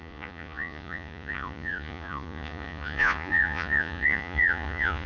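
An animal calling: a run of short, high, whistled chirps, two to three a second, starting about half a second in and growing louder from about two and a half seconds in.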